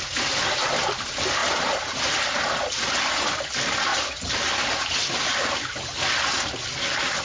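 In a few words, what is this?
water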